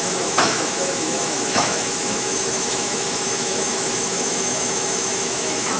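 Class 52 steam locomotive standing with steam hissing, a steady whine underneath and a few sharp metallic knocks; the hiss of escaping steam grows louder near the end.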